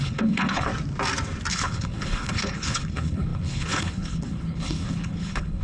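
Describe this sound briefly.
Handling noise on a kayak as a lingcod and a plastic fish measuring board are handled: a scatter of sharp knocks, clicks and scrapes over a steady low rumble of wind and water.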